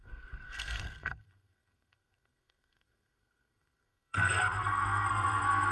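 Scraping and rustling as an action camera is handled and set down in grass, then dead silence. About halfway through, a loud, steady sound with several held pitches cuts in abruptly.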